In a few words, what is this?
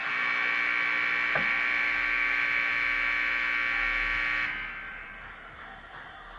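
horn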